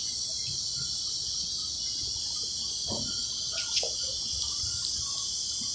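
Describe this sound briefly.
Steady high-pitched insect chorus, crickets chirring without a break.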